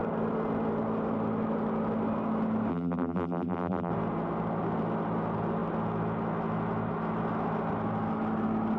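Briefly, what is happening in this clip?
Road reclaimer / soil stabilizer's diesel engine running steadily under load while its rotor grinds and mixes the roadbed soil: a loud continuous drone with a rhythmic low throb.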